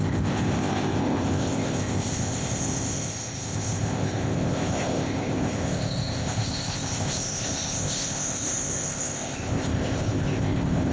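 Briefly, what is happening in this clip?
Norfolk Southern double-stack intermodal freight train passing close at speed: a steady, loud rumble and clatter of steel wheels on rail. A chord of steady tones.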